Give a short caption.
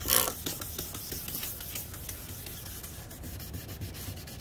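Sandpaper rubbing on a plastic headlight lens in rapid back-and-forth strokes.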